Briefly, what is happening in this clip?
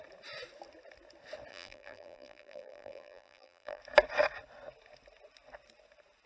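Underwater sound picked up by a camera in its housing during a night spearfishing dive: scattered sharp clicks and crackles.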